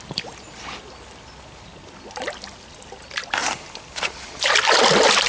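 Light drips and small splashes of lake water, then, about four and a half seconds in, loud splashing and sloshing as a big catfish is released from a wet sling at the water's edge and swims off, with hands swishing in the water.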